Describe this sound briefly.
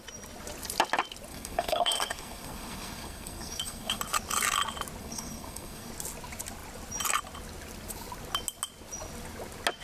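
A plastic spoon clinking and scraping against a small ceramic cup as seasonings are scooped out and sprinkled onto raw pork ribs in a wok, in a string of short, irregular clinks and taps.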